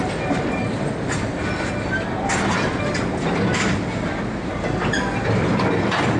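Freight train of container-loaded flatcars rolling past on the rails while being manoeuvred, wheels clattering over the track with a few sharp metallic clanks.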